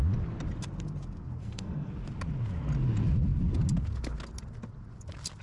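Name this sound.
hand tool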